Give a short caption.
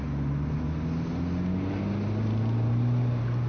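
Honda Fit Hybrid's 1.5-litre four-cylinder engine pulling through a Kakimoto aftermarket muffler.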